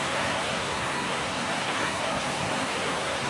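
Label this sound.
rain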